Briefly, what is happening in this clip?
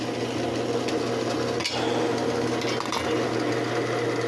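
Bench drill press motor running steadily while its bit bores a hole into a wooden dowel.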